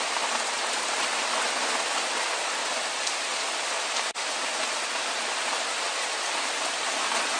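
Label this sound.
rain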